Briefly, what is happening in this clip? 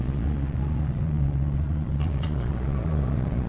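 Steady low rumble of street traffic and engines, with a few sharp knocks of a cleaver striking a wooden chopping block.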